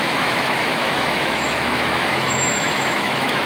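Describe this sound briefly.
Steady, even wash of city traffic noise rising from the streets below, a constant hiss and hum with no single vehicle standing out.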